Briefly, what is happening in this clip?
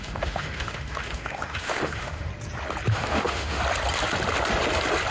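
Silver Labrador puppy splashing and wading in shallow river water at the bank.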